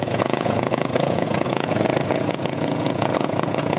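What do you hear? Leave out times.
Racing riding lawn mowers' small engines running hard as several mowers circle and pass, their engine notes overlapping and rising and falling steadily.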